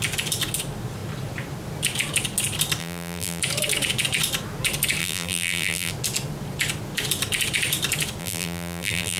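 Keys clicking on an MSX keyboard as a line of BASIC is typed: short runs of quick keystrokes, broken by brief pauses, about seven runs in all.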